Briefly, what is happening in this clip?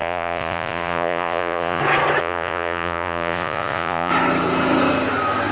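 Propeller-driven WWII fighter's V-12 piston engine running through aerobatic manoeuvres overhead.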